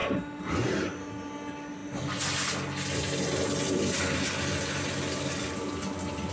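Flood coolant gushing and splashing inside a CNC lathe's enclosure while a carbide drill cuts into the spinning workpiece, over the machine's steady hum. The splashing grows louder about two seconds in.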